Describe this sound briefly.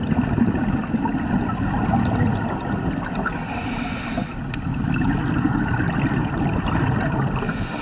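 Underwater sound of scuba diving: a diver's regulator exhaust bubbles rumble and gurgle in surges.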